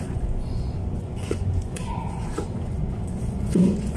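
Cardboard picture cutouts on bamboo sticks being shuffled in their holders: light rustling and scattered taps, with one sharp knock near the end.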